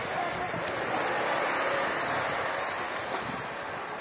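Steady rushing outdoor background noise of a street market, fading slightly, with wind on the microphone.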